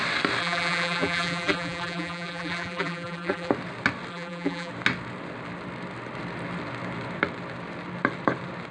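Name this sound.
frying food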